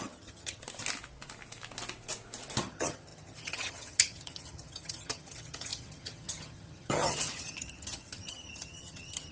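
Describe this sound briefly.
Plastic packaging bags and a cardboard box being handled: irregular crinkling and rustling of plastic, with scattered taps and knocks of cardboard flaps and parts being lifted out.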